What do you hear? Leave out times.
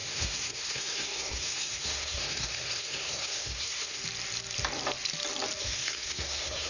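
Salmon pieces sizzling steadily in hot oil in a frying pan as they are laid in one by one to fry.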